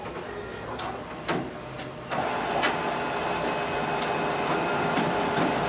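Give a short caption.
Xerox WorkCentre 7435 colour multifunction copier making two colour copies. First come a few sharp clicks and a short tone.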